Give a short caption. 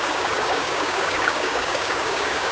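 Steady rushing and babbling of a shallow river flowing over rocks.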